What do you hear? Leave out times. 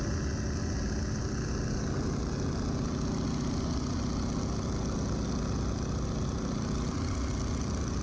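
1941 Boeing Stearman biplane in flight: its radial engine drones steadily at cruise, with air rushing past the open cockpit.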